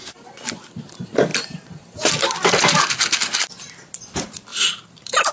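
Plastic PVA glue bottle being handled and its cap worked open: a sharp click, then a quick run of clicks and crackles about one and a half seconds in, and scattered clicks after.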